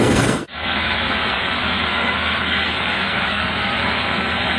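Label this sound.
train horn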